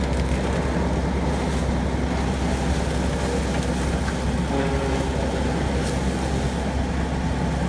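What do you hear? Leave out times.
Kubota SVL90-2 compact track loader's diesel engine running steadily under load while it works an AFE SS Extreme mulcher head.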